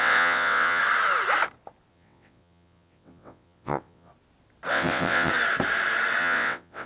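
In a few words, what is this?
drill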